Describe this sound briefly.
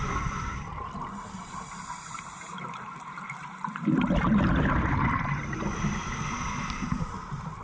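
Scuba diver breathing through a regulator underwater.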